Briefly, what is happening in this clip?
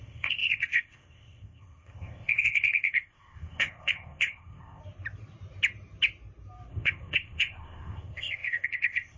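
Female yellow-vented bulbul (trucukan) giving short bursts of rapid chattering calls, about a dozen with brief pauses between them: the in-heat 'ngecuplik' call of a female calling a male.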